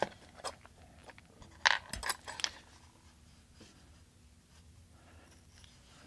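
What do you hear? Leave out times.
Small metal clicks and clinks from a Schlage lock cylinder being handled and taken apart.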